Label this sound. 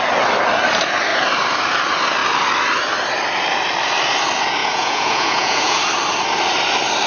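propane torch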